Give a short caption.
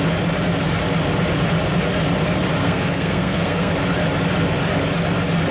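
Small-block Chevrolet 434 V8 running steadily on an engine dyno, holding an even speed without revving.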